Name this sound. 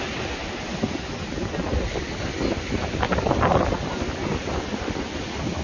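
wind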